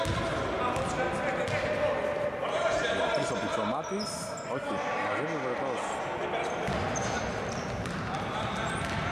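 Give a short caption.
Basketball bouncing on a hardwood court as it is dribbled up the floor, mixed with voices and short high squeaks, all echoing in a large, nearly empty gym.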